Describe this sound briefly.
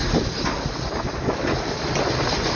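Car tyres rumbling and crunching over a dry dirt track, with the heavily loaded car trailer behind rattling and knocking over the bumps.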